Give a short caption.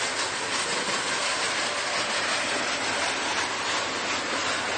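Freight train rolling past: a steady rush of wheels on rail.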